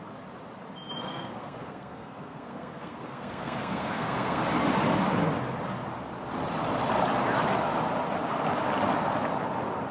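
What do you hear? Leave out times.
Street ambience.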